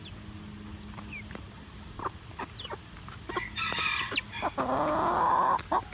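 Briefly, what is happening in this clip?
Hens clucking and giving short calls while they peck.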